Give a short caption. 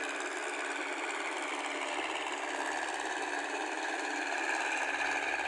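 Massey Ferguson tractor engine running steadily under load while it pulls a rotary tiller and steel cage wheels through a flooded rice paddy.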